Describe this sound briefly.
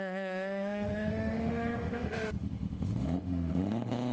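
Rally car engines revving hard under acceleration.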